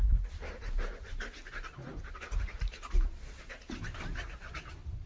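A man panting and making short breathy noises in irregular bursts, with low rumbling handling noise on the phone's microphone as it is shaken about.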